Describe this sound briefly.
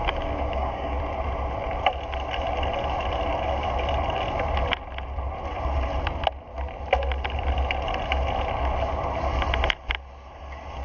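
Wind buffeting the microphone with a heavy low rumble, over the steady rolling noise of wheels on a paved path, broken by occasional sharp knocks.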